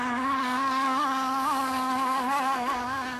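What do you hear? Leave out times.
Modified 29.5 cc Zenoah two-stroke engine of an RC gas speedboat running flat out with a high-pitched whine.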